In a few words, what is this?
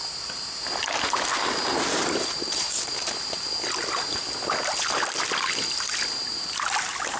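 wading water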